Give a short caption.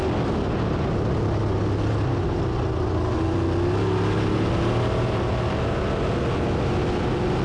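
Crate sprint car's V8 engine heard from on board at racing speed, its pitch dropping as the driver lifts into each corner and climbing again on the throttle down the straights, lap after lap.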